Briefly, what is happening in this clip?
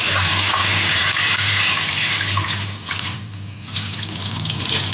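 Tap water running into a plastic bowl of squid in a stainless steel sink while hands rub and rinse the squid.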